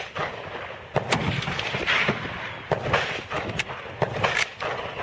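Military rifle being fired prone: a series of sharp gunshot reports spread over several seconds, the loudest right at the start.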